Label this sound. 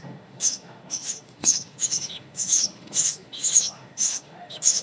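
nestling bird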